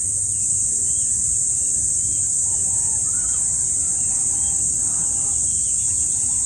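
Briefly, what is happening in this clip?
Steady high-pitched drone of insects, with many short bird chirps repeating over it and a faint low rumble underneath: an outdoor early-morning dawn chorus.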